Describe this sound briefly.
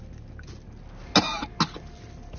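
A person gagging and coughing on a mouthful of century egg.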